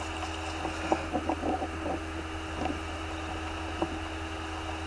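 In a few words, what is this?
hum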